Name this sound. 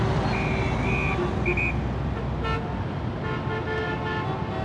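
traffic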